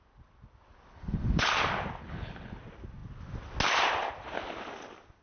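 Two gunshots about two seconds apart, each with a long echoing tail, preceded by a low rushing noise. They are a hunter's first shot at a young male wild boar and the follow-up shot fired as the wounded boar rolled and tried to get back up.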